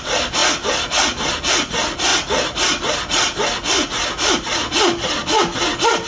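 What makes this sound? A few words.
hand saw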